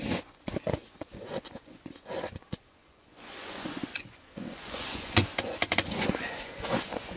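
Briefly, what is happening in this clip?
Scattered small clicks, knocks and rustles of ice-fishing gear being handled on snow and ice.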